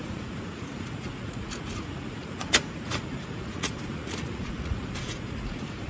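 Thin metal panels of a folding camp wood stove clinking and clicking as they are handled and slotted together: a few sharp clinks, the loudest a little under three seconds in, over a steady low background noise.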